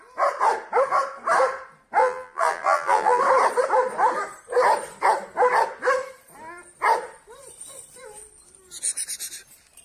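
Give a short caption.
Kangal shepherd dogs barking furiously at each other in rapid, nearly continuous volleys with brief pauses, a sign of aggression while held back on a chain.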